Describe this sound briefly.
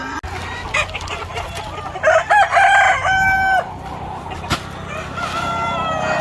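A flock of native chickens clucking and calling.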